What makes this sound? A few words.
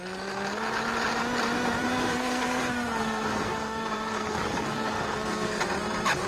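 aircraft engine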